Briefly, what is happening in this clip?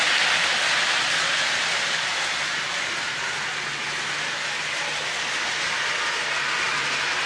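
Lionel O-gauge model train, an EMD SD9 diesel pulling freight cars on three-rail track, running out of sight with a steady clattering rumble of wheels and gear drive.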